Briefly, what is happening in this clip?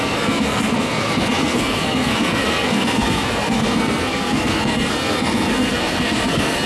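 Double-stack container freight train passing at close range: a steady rumble of wagons and wheels on the rails, with many short clattering peaks.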